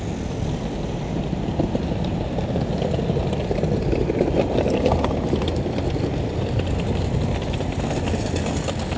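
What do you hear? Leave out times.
Outdoor street ambience: a steady low rumble of wind and distant traffic, with faint cicadas buzzing above it.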